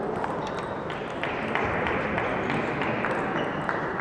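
Table tennis balls clicking off bats and the table, short sharp clicks at irregular spacing, several a second, over steady background noise.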